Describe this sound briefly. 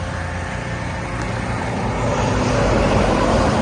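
Road traffic passing by: cars going past one after another, their tyre and engine noise swelling and fading.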